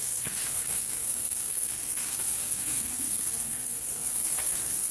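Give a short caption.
Shower running.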